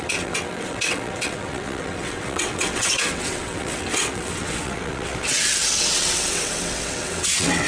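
Toilet paper pulled from a metal wall dispenser, with a run of clicks and rattles. Then a sudden hiss that fades over about a second and a half, and a shorter one about two seconds later, over a steady low rumble.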